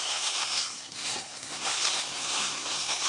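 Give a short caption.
Paper towels rustling and a disposable plastic glove crinkling as marinated chicken wings are laid onto the paper, in a few bursts of crinkly noise.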